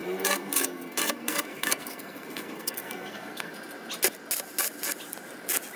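Stick-welding arc crackling and popping irregularly as an electrode welds the base of a stainless steel square railing post.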